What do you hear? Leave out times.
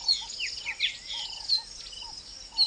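Bush ambience: a steady high-pitched insect drone with many short bird chirps scattered throughout.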